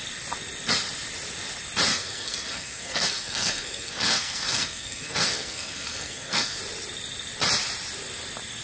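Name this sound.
machete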